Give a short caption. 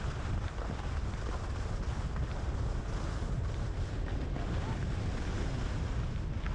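Wind rushing over a body-worn camera's microphone while skiing downhill, a steady low buffeting rumble, with the hiss of skis sliding over packed, tracked snow.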